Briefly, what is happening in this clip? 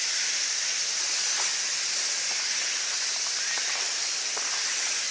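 Steady high-pitched hiss of a summer cicada chorus, with a few faint ticks over it.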